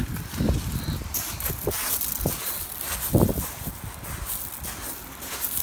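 A sharp plastic click just after the start, as the hinged cover of a motorhome's electric hookup socket snaps shut, followed by irregular footsteps on gravel, about one a second.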